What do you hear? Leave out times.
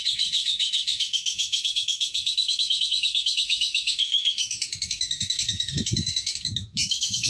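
Male lovebird giving its long, continuous 'ngekek' chatter: a rapid, high, unbroken stream of chirps.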